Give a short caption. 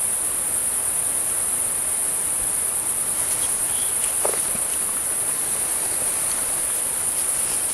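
Crickets chirring in one steady, high-pitched band.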